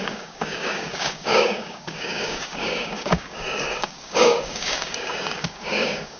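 A hiker's heavy breathing, in and out about once a second, with a few soft knocks in between.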